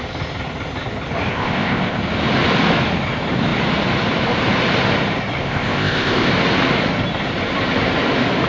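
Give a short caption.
Dump truck engine running with its bed tipped while crushed stone pours out as the truck creeps forward.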